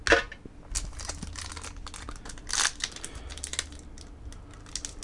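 Foil trading-card booster pack wrapper crinkling and crackling in the hands as it is torn open. The pack is stubborn to open, giving a long run of irregular crinkles with a louder burst of crackling about three seconds in.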